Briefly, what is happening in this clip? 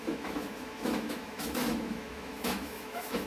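Sheet-metal side panel of a PC tower case being handled and fitted back onto the case: a series of irregular clacks, knocks and scrapes.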